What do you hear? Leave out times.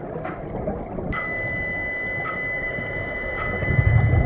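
Underwater recording of a scuba diver breathing through a regulator.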